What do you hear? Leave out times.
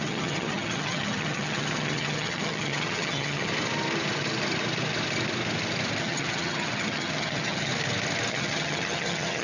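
A Toyota Yaris's 1.5-litre four-cylinder VVT-i engine idling steadily, heard from over the open engine bay.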